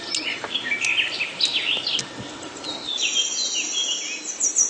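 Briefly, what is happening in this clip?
Birds chirping and calling, with scattered light clicks as small clay bricks are set down on a toy truck.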